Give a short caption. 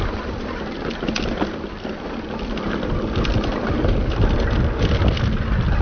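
Wind buffeting the GoPro microphone on a mountain bike descending a dry dirt trail, with the tyres rolling over the ground and frequent sharp clicks and knocks as the bike hits bumps.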